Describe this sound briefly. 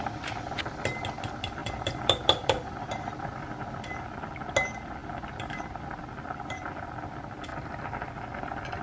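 Kitchen utensils clinking and tapping against glass bowls as food is mixed and an egg mixture is beaten.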